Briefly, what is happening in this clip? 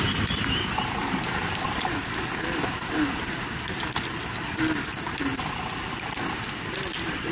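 Campfire burned down to glowing coals, crackling faintly with scattered, irregular sharp ticks and pops.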